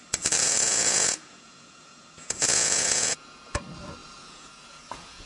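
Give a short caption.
Miller MIG welder with .023 wire tacking an exhaust pipe joint at the muffler.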